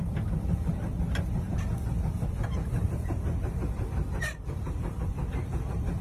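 Engine of a very large diesel tractor running hard under load as it pulls a giant multi-bottom plow through sod: a steady deep rumble, with a brief dip and a sharp click about four seconds in.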